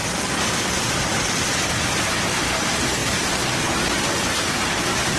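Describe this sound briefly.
Coal screening plant and belt conveyor running, with small screened coal lumps moving along the belt: a loud, steady rushing noise.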